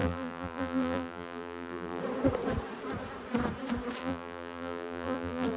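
Honeybees from an upset, defensive colony buzzing around an open hive: a steady hum from many bees in the air. A few light knocks as a wooden frame is lifted out.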